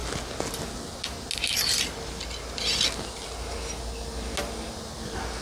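Recurve bow and arrows being handled: a few short scraping rasps and several sharp clicks, the last click about four seconds in.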